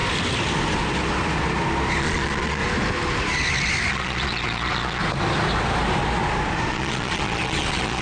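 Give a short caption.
Go-kart engine heard on board during a race, running hard throughout. Its pitch climbs and drops several times over the stretch, the engine revving up through a gear-less acceleration and falling back as it slows.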